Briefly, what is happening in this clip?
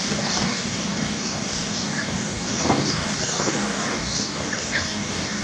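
Scattered short bird chirps and calls, faint, over a steady low hum and light wind noise.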